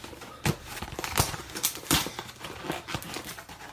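Crinkling and rustling of a mailing envelope being handled, a string of short irregular crackles.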